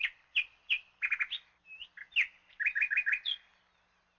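A bird calling: a string of short, high chirps, some in quick runs of three or four, that stops a little before four seconds in.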